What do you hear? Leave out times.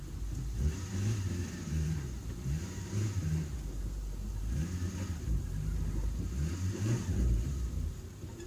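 Suzuki Samurai's engine pulling the 4x4 slowly over a rough dirt track, its revs rising and falling again and again as the throttle is worked over the bumps.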